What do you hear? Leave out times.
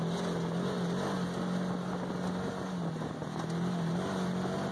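Polaris RZR side-by-side's engine running steadily under way, heard from inside the open cab, along with the rumble of the ride.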